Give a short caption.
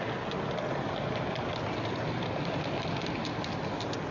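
Model train's wheels clicking over rail joints and pointwork as the coaches roll past, a run of sharp irregular clicks over steady hall background noise.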